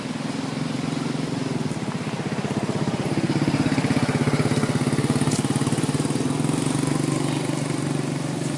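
A motor vehicle's engine running at a steady low pitch, growing louder to a peak about three and a half seconds in and then slowly fading, as it passes by.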